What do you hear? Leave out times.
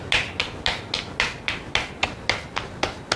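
Tortillas being patted out by hand, the dough slapped flat between the palms.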